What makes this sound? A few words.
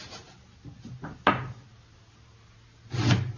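metal bender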